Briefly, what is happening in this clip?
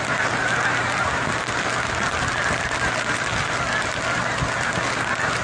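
A large flock of geese honking continuously, a dense chorus of overlapping calls as they fly in to land, over a background of rain noise.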